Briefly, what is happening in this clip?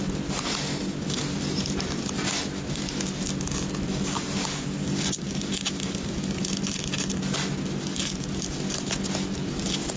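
A thin blade cutting and scraping through a ball of many dried coloured layers, giving irregular crackles and scrapes over a steady low hum.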